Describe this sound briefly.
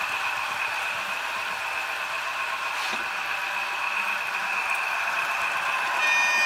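Märklin HO-scale Class 217 diesel locomotive pair running along model track: a steady high motor whine over the rolling clatter of wheels on rails.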